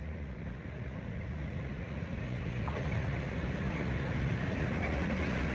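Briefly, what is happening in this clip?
Network Rail test train hauled by Class 37 diesel locomotives passing at speed.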